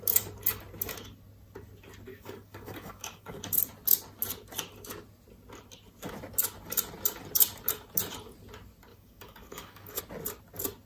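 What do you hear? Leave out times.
Small screwdriver undoing the body screws on the underside of a plastic OO-gauge Bachmann Class 66 model locomotive: irregular light clicks, ticks and scrapes of the tool and the handled model, coming in clusters with short pauses between.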